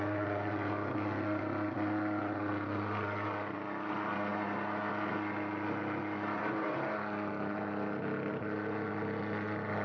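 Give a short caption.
Portable thermal fogging machine running steadily, its pulse-jet engine making a loud, even drone as it blows out insecticide fog for mosquito control.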